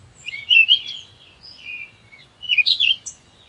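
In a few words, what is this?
bird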